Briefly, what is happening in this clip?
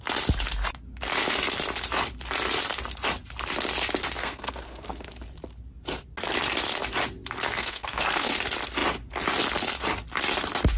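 Crunchy slime packed with clear beads being poked and pressed by fingers, giving rapid crackles and pops.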